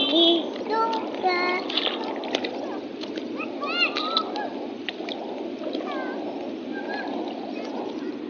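Steady rush of surf, with a small child's short high-pitched calls and squeals several times, the clearest near the start and about three and a half seconds in.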